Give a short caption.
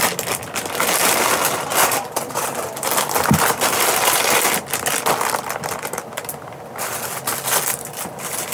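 Plastic packaging and bags crinkling in bouts as squishy toys are handled and packed into plastic storage drawers, with a few sharp clicks and knocks among them.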